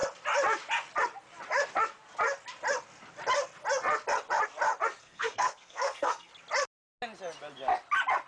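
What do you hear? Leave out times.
Several dogs in kennels barking and yipping rapidly, many barks overlapping in a constant din.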